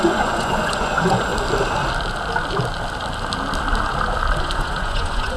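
Underwater ambience picked up through a camera's housing: a steady low rushing with faint scattered clicks.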